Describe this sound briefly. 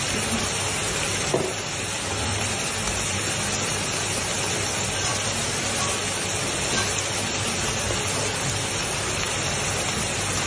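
Minced meat and sausage slices in sauce sizzling steadily in a wok.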